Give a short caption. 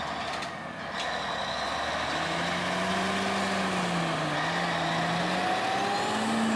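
Diesel semi-truck pulling away and accelerating up through the gears. The engine note climbs and drops back with each of several upshifts.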